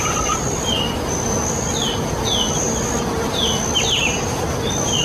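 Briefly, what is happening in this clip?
Forest insects trilling.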